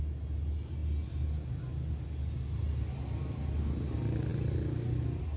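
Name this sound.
diesel train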